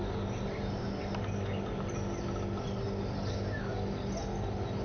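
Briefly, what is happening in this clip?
The last deep hoots of a greater coucal's calling run fade out just as it begins.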